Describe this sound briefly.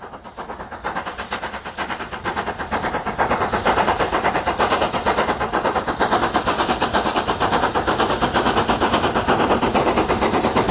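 BR Standard Class 5 steam locomotive No.73096 working a train past, with rapid exhaust beats over the rumble of the train.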